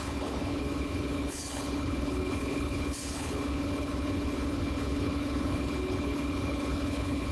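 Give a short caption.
Automatic carton erecting and tape-sealing machine running.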